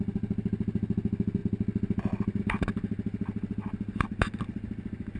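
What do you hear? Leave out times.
Yamaha Grizzly 700 ATV's single-cylinder engine with an HMF exhaust running at a steady idle.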